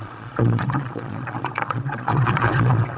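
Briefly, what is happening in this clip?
Sea water splashing and rushing against a kayak as it is paddled through waves, with irregular splashes that swell and fall in loudness.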